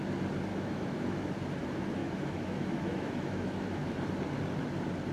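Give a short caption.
Dog barking and yelping in shelter kennels over a steady low hum.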